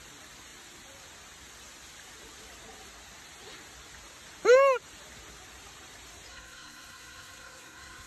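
A macaque gives a single short coo call, about a third of a second long, that rises and falls in pitch, over a steady background hiss.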